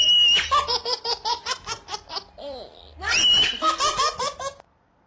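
A person laughing hard in two bouts of rapid, high-pitched ha-ha-ha pulses that cut off abruptly shortly before the end.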